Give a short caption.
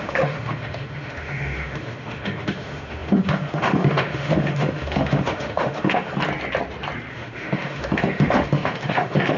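Ground urad and moong dal batter beaten by hand in a steel bowl.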